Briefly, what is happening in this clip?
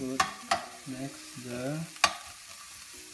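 Sliced shallots sizzling in hot oil in a stainless steel skillet as they caramelize, a steady frying hiss.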